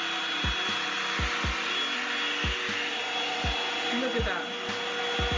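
Revlon One-Step hot air brush running steadily, a rush of blown air with a thin high motor whine. Deep thumps that drop in pitch come in several times over it.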